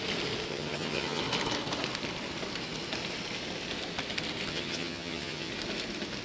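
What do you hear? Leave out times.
N gauge model train running along the track, picked up by a camera riding on it: a steady rattling hiss of wheels on the rails, thick with fine clicks.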